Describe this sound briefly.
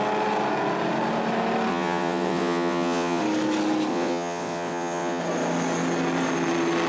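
Diesel engines of several racing semi trucks running hard on a dirt oval, several engine notes overlapping and shifting in pitch as the trucks accelerate and lift through the turns.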